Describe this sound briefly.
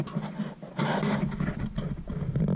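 Handling noise: irregular knocks, clicks and rubbing as the Cobb Accessport and its USB cable are picked up and plugged into the laptop.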